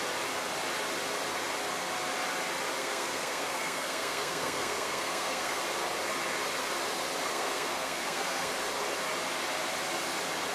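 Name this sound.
hair dryer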